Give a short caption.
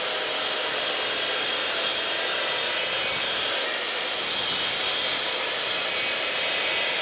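Bosch GCM12SD 12-inch dual-bevel sliding miter saw making a series of cuts in wood, over the steady running of a shop vacuum connected to the saw's stock dust chute.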